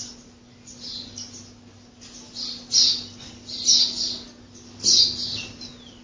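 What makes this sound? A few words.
sparrow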